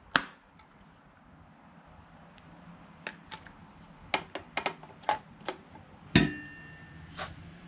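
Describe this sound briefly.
Scattered sharp metallic clicks and clinks, a dozen or so, as hardware is fitted onto a motorcycle cylinder head.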